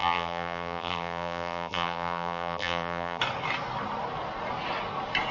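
Metal spatula knocking and scraping against a wok during stir-frying, with sharp clanks about once a second, some with a short metallic ring, over a steady hiss.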